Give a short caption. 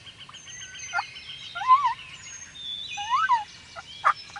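Wild turkeys calling over a chorus of songbirds.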